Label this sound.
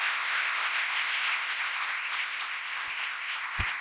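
applause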